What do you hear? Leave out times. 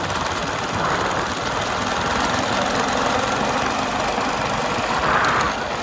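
Flathead Briggs & Stratton single-cylinder engine of a homemade belt-drive motorized bicycle running steadily under way.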